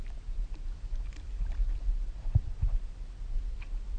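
Water slapping around a fishing kayak's hull, heard as a steady low rumble on the kayak-mounted camera, with scattered faint ticks and two soft low knocks a little past halfway.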